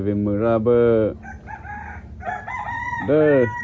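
A rooster crowing: one long call starting about halfway through that holds its pitch and breaks off near the end, with a man talking at the start.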